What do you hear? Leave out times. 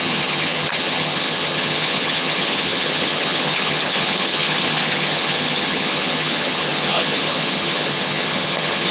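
Steady rushing noise of floodwater flowing fast, an even hiss with no rhythm.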